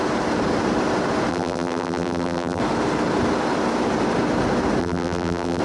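Distant Beechcraft King Air 90 twin turboprop on landing approach: a steady drone with a faint hum, mixed with wind noise on the microphone.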